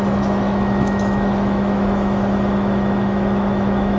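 Steady low machine hum with a faint hiss, and a couple of faint light clicks about a second in.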